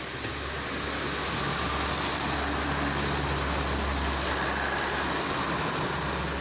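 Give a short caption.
Class 101 diesel multiple unit passing close by: its underfloor diesel engines running with a steady low hum and its wheels rumbling on the rails.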